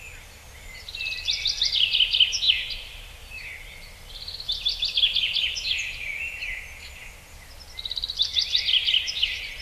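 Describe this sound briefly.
Chaffinch singing, again and again.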